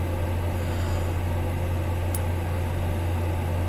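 A steady low-pitched hum, with a brief faint click about two and a half seconds in.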